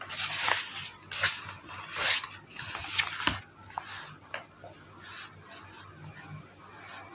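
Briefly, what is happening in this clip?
Paper rustling as a notebook page is turned and smoothed flat: a series of short rustles and scrapes.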